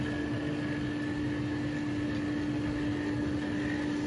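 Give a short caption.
Forge air blower spinning up and running, driving air into a charcoal forge fire: a steady rushing hum with a single whine.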